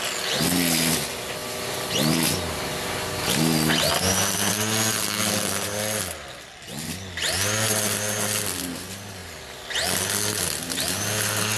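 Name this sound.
string trimmer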